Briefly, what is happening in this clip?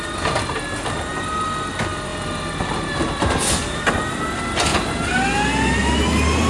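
Garbage truck working: the engine revs with a whine that rises and falls in pitch, the usual sound of the hydraulic pump while the arm or packer cycles.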